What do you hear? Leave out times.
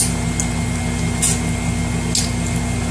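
A steady low mechanical hum, with a few scattered short clicks and smacks of someone eating by hand.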